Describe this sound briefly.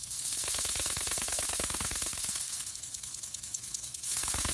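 Miniature V4 steam engine running, its valves and exhaust making a rapid, even chatter of puffs with a hiss.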